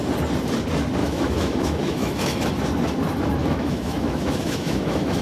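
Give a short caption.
Passenger train running along the line, heard from a carriage window: a steady, loud rumble of the wagons on the rails.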